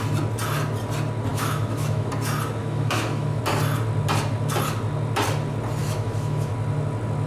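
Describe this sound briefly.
Metal spatulas chopping fast on a frozen steel ice-cream plate, a dense rattle of clicks.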